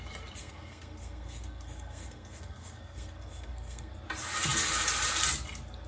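Bathroom sink tap running as a razor is rinsed, cut off just after the start; it runs again for about a second around four and a half seconds in.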